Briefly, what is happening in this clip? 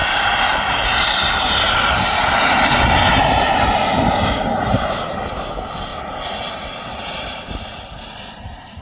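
Turbine engine of a radio-controlled model jet: a high turbine whine over a rushing jet exhaust as the plane flies close.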